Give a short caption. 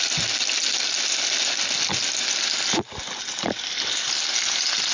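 Battered lobster pieces deep-frying in hot oil in a small pan: a steady crackling sizzle with a few faint clicks.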